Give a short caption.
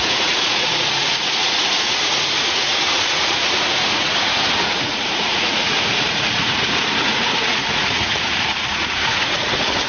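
Model trains running on the layout's track: a steady whirring hiss of small wheels and motors on the rails, without a break.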